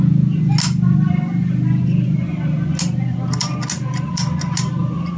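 Antique brass-lever toggle light switch being flipped back and forth: a series of sharp clicks, one about a second in and about six more bunched in the second half, over a steady low hum.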